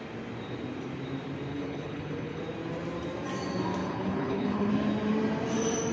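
Mumbai EMU electric local train pulling away along the platform, its traction motors whining in a pitch that rises steadily as it picks up speed, with the running noise growing louder. Two short high squeals from the wheels come about three and a half and five and a half seconds in.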